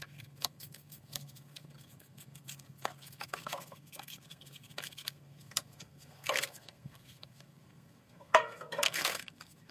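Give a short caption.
A cloth rag rubbing and scrubbing the dirty plastic housing of a Stihl MS170C chainsaw, with scattered clicks and knocks as the saw is handled.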